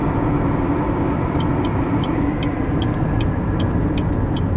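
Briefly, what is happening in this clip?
Steady road and tyre noise inside a moving car's cabin.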